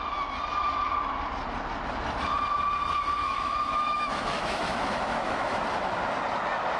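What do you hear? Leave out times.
A steam locomotive approaching at speed, its noise growing louder until it cuts off suddenly.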